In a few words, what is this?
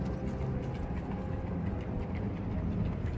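vehicle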